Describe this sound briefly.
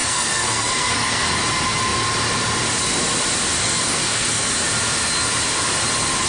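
Loud, steady industrial machinery noise with several constant whining tones and a low hum, from an overhead crane moving a clamped steel plate amid steel-shop machinery.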